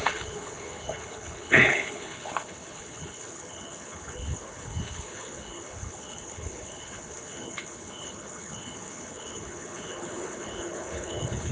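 A faint, high chirp repeating evenly, about three times every two seconds, with scattered knocks and steps; the loudest knock comes about one and a half seconds in.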